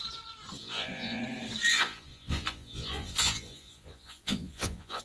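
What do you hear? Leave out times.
Livestock bleating: about four long, wavering calls spread through.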